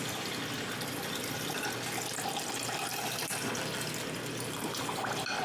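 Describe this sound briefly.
Apple cider vinegar poured in a steady stream from a glass measuring cup into a glass bowl of sugar.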